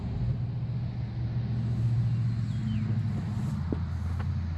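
Steady low mechanical hum, like a running engine or motor, with a few light clicks.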